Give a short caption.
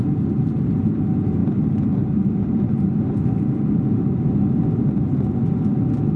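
Steady cabin noise of a Boeing 747-400 in flight: a low, even rush of airflow and engine noise, with a faint steady tone running through it.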